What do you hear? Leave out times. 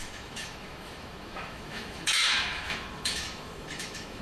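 Metal kennel parts clinking and rattling as the rods are adjusted.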